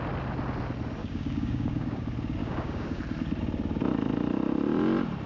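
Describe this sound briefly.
Dirt bike engines running while under way.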